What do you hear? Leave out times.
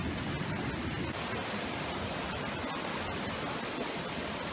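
Hot-spring stream rushing and churning over rock ledges in small cascades, a steady even rush of water.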